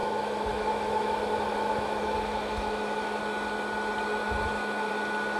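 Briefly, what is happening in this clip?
Hot-air popcorn popper's fan motor running with a steady whir and hum, with a few sharp ticks and some low thumps.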